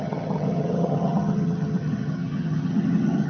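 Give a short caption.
Snowmobile engine running.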